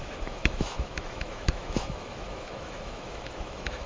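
Pen stylus tapping and clicking on a tablet screen while writing by hand: a dozen or so light, irregular clicks over a faint steady hiss.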